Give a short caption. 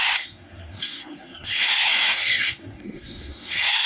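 Bare brushed DC motor from a cordless drill, run straight off a 19-volt laptop power adapter through the drill's trigger switch instead of its failed battery pack. It whines in three short runs, the last one longer, the pitch rising as it spins up and falling as it slows after each release of the trigger.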